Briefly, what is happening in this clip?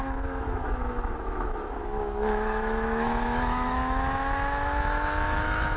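Porsche 981's flat-six engine heard through a Soul Performance valved exhaust, its pitch rising and falling again and again as the car accelerates and backs off through a run of bends.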